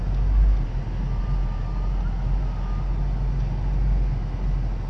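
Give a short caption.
Steady low rumble of a 4x4's engine and tyres working along a snow-covered off-road track, heard from inside the cab.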